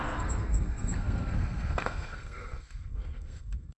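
Mountain bike rolling fast on tarmac, tyre noise under a heavy rumble of wind on the microphone, with a few sharp clicks from the bike in the second half. The sound cuts off suddenly just before the end.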